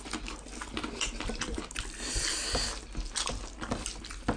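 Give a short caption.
Close-up eating sounds: chewing and wet mouth clicks from people eating rice and fried goat meat by hand, with many small, irregular clicks throughout.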